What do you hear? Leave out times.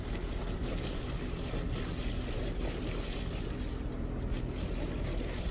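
Steady wind noise on the microphone, with a boat engine running low and steady underneath.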